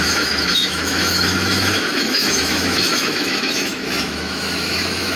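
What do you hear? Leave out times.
Small crawler bulldozer at work: its diesel engine runs with a pulsing low hum while the steel tracks clank and squeal.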